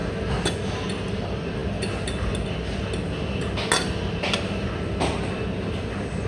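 A metal fork clinking against a ceramic plate as it is set down: a scatter of light clinks, the loudest about four seconds in.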